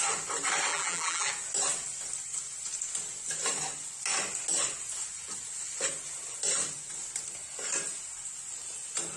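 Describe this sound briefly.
A spoon scrapes and knocks against a nonstick kadhai at an irregular pace as mashed boiled potato is stirred and fried in ghee, with a steady faint sizzle underneath.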